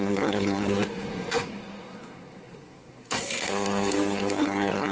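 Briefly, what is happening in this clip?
High-voltage arc from a big 8 kV, 375 mA neon sign transformer running at full power, buzzing and crackling over a strong mains hum.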